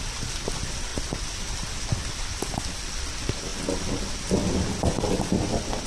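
Steady rain, with irregular sharp ticks of drops striking the smartphone close to its microphone.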